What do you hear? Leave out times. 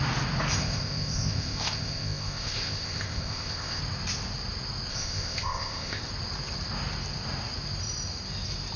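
Insects chirring steadily in an even, high-pitched drone, with a few faint scattered clicks.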